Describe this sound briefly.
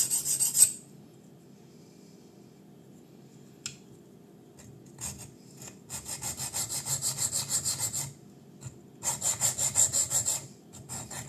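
Kizer Fighter folding knife's 154CM steel edge scraping across a DMT Extra Coarse diamond sharpening plate.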